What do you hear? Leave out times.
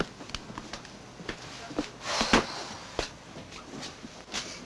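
Dockside and shipboard ambience: a steady machinery hum with scattered knocks.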